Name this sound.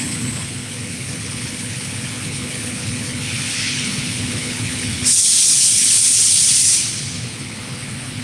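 vacuum gripper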